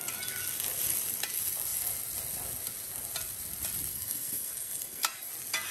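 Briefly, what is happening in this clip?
Quail eggs with onion and green chilli sizzling in oil on a flat metal griddle.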